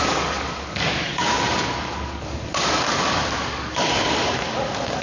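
Badminton rackets striking a shuttlecock in a fast doubles rally, a sharp hit about every second, each echoing off the walls of the hall.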